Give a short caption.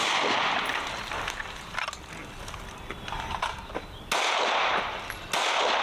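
Rifle shots from several shooters on a firing line, each sharp crack trailing off in an echo.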